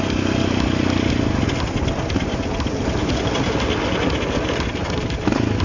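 Yamaha Raptor 700 ATV's single-cylinder four-stroke engine running while being ridden, its note shifting as the throttle changes.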